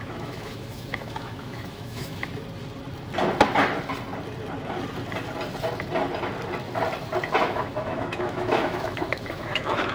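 Sewer inspection camera and its push cable being pulled back out through a drain cleanout: irregular scraping and clattering, a few sharp clicks at first, busier from about three seconds in.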